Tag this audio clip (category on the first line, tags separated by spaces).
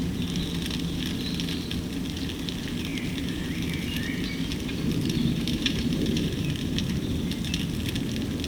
Soundscapes > Nature
Dendrophone phenological-recording artistic-intervention natural-soundscape